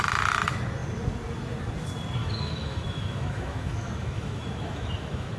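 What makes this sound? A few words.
birds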